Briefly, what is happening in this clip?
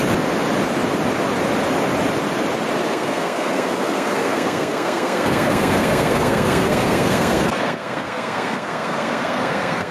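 Ocean surf breaking and washing in, a steady roar of water noise with wind buffeting the microphone. The level jumps up and down abruptly a few times.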